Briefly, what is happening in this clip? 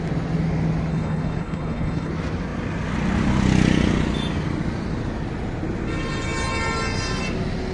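Road traffic: a steady engine hum with tyre noise, and other vehicles swelling past now and then.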